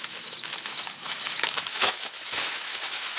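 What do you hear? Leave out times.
Plastic bubble wrap crinkling and crackling, with many sharp crackles, as it is cut open and pulled off a wrapped camera.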